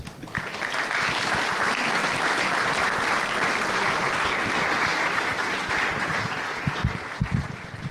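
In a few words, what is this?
audience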